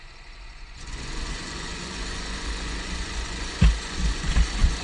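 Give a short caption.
Go-kart engine idling with a low, steady rumble and one knock.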